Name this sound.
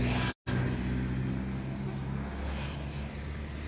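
vehicle engine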